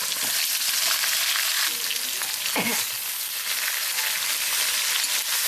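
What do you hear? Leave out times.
Brinjal (eggplant) slices sizzling in hot oil in a metal wok, stirred and turned with a metal spatula.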